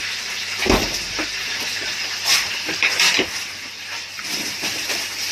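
Tableware and eating sounds: fingers picking at fried fish on a ceramic plate, with one knock about a second in and a quick cluster of sharp clicks a little after three seconds.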